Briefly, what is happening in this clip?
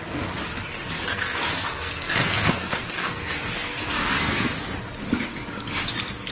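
Scallop shells clattering and scraping against each other and the worktable as they are handled, in an uneven run of swells.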